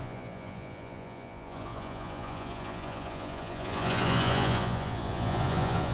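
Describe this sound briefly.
Diesel train engine running under power.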